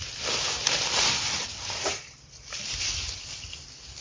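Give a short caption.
Rustling and scraping of grass and wet mud close by, in two long stretches of hissy noise.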